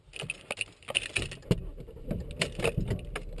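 Clicks, knocks and rattles of someone handling things and getting into a car's driver seat. Near the end a steady tone starts up and keeps sounding.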